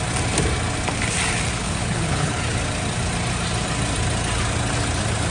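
Car engine idling steadily, an even low hum that doesn't change speed.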